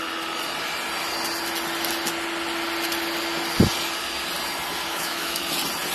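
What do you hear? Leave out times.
Cordless stick vacuum cleaner on its first (lowest) speed.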